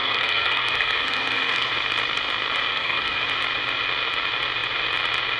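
CB radio receiver on channel 28 giving out a steady hiss of band static, with a few faint steady tones and scattered light crackles in it, and no voice through the noise.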